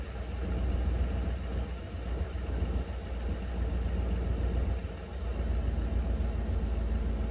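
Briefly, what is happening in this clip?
Towing vehicle's engine running steadily at low speed while pulling a car on a chain.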